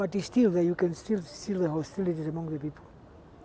Zoo-Park, Windhoek, Namibia - A story of Katutura...
Joe lives in Katutura and describes it to me...
7 January 2009, 17:39